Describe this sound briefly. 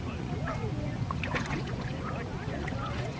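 Water splashing as a hooked trout thrashes at the surface near the bank.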